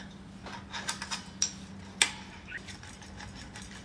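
Light metallic clicks and clinks of aluminium parts and a bolt being handled and fitted together on the arm, a quick run of them around a second in and a sharper click a little after two seconds, over a faint steady hum.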